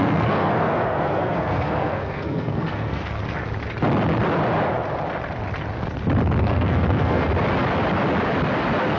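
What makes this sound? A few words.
explosion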